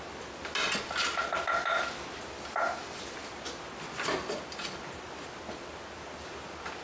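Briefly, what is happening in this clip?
Kitchenware clinking and knocking as grated coconut is handled and loaded into a juicer.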